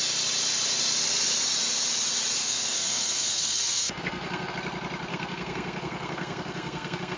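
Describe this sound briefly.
Portable bandsaw mill with a Honda gas engine sawing through a tulip tree log: a steady high saw hiss over the engine running under load.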